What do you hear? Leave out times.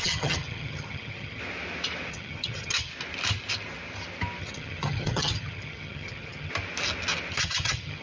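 Cordless driver running in several short bursts to run screws into a diesel heater's blower and combustion chamber assembly, with metal parts clinking in between.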